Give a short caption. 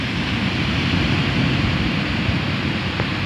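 Small sea waves breaking and washing up a sandy beach.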